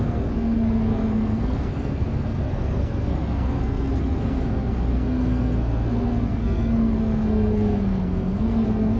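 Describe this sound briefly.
Interior sound of a Scania N230UD OmniCity double-decker bus on the move: its five-cylinder diesel engine and drivetrain drone steadily under road noise.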